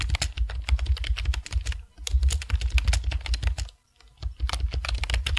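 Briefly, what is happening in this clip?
Typing on a computer keyboard: a fast, steady run of keystrokes broken by short pauses.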